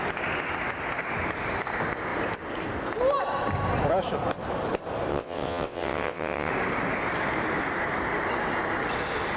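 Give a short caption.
Table tennis ball clicking off bats and the table.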